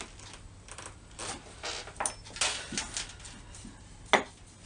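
Oak blanks being handled on a wooden workbench: a series of short scrapes and knocks as an awl marks their end grain and the blocks are gathered up, with one sharp knock about four seconds in.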